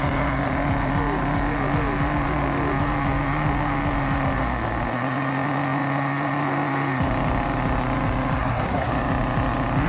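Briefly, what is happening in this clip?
Small nitro (glow-fuel) engine of an HSP RC buggy idling steadily at a high, even pitch.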